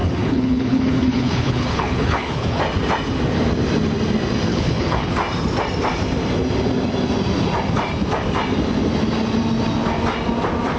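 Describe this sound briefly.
NS DD-AR double-deck Intercity train running past close by, its wheels clicking irregularly over rail joints over a steady low hum.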